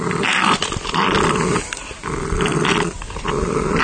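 Pitbull puppy growling low and continuously, broken by three short rasping noises, the loudest about four seconds in.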